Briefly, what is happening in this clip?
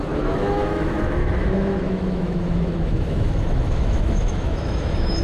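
City street traffic heard from a moving bicycle: a steady low rumble of road and wind noise.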